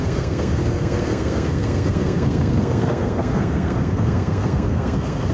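Steady wind rumble buffeting the microphone while riding along a road, with a vehicle's running noise underneath.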